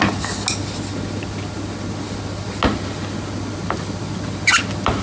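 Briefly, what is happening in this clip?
Scattered faint clicks and light taps of wooden chopsticks against a plastic food container of pickled leaves.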